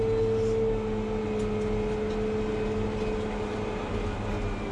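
RG170B motor grader's diesel engine running steadily under load, heard from inside the cab, with a steady whine over it that fades about four seconds in.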